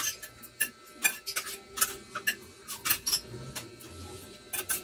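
Eating sounds: a spoon and fork clicking and scraping on a ceramic plate, with chewing. Irregular sharp clicks come several times a second.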